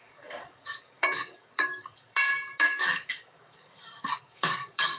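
Steel ladle stirring sambar in a pressure cooker pot, clinking against the metal about eight times with short metallic rings as the tempering is mixed in.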